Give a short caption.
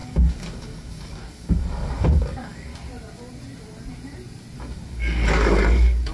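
Household objects being handled and shifted on a wooden floor under a bunk bed during cleaning: scattered knocks and thumps.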